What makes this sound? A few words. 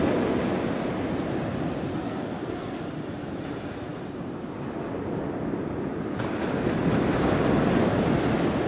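surf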